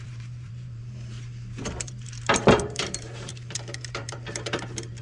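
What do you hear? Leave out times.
Steady low electrical hum.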